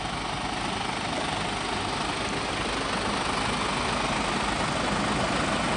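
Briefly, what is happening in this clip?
Mercedes-Benz Actros 1845 truck's diesel engine idling steadily.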